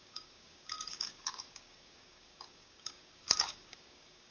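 Scattered clicks and scrapes of a rotary cable stripper being worked around a loose-tube fiber optic cable's plastic jacket to score a ring cut, with the loudest cluster of clicks a little after the midpoint.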